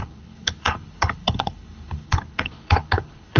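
Typing on a computer keyboard: about fifteen separate keystrokes at an uneven pace.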